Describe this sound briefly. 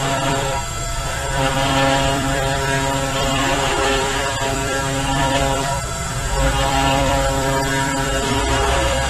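3018 mini CNC router running an engraving job: a steady spindle hum.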